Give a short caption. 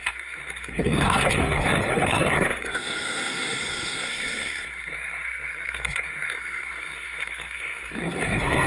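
Underwater sound picked up through a GoPro's housing.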